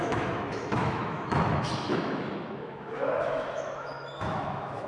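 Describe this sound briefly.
Basketballs bouncing on a gym floor, repeated thuds that echo around a large hall, with players' voices and chatter.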